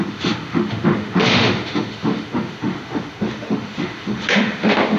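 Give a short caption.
Irregular light knocks and clinks on a hard floor: footsteps in heels, a teacup and saucer set down and a wooden chair moved.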